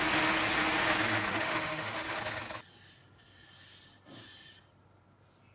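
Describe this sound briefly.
Homemade drum sander driven by an angle grinder, running with a pine board rubbing against its sandpaper drum.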